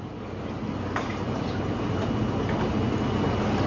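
Water sloshing and bubbling as a plastic egg crate frag rack is pushed under the surface of an aquarium, air escaping from its grid so it sinks. One small click about a second in.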